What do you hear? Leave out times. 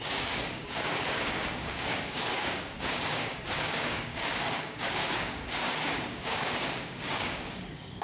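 Dry wall putty powder being tipped and shaken out of its bag into a bucket of water.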